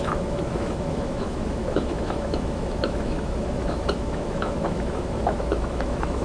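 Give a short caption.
Close-miked chewing of a syrup-coated breakfast sausage patty, with wet mouth clicks and smacks scattered throughout, over a steady low hum.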